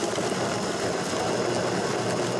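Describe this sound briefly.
Electric unicycle rolling along a dirt trail: a steady rumble of the tyre over dirt and gravel, with a few sharp clicks and knocks from bumps.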